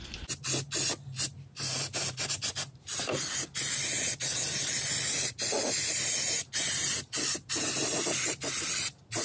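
Aerosol can of rubberized undercoating spraying in a string of short and longer hissing bursts with brief pauses between. There is one sharp tick about three seconds in.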